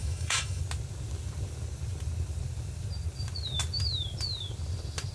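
A wood fire crackling: scattered sharp crackles and one loud pop just under half a second in, over a low steady rumble. European starlings give several short falling whistles between about three and four and a half seconds in.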